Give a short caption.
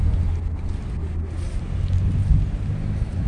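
Wind rumbling on the microphone: a steady low rumble with no distinct events.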